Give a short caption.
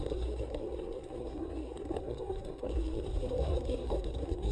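Steady rolling noise of a road bike on asphalt, picked up by a handlebar-mounted camera: tyre and wind noise with occasional small rattles and clicks from the bike.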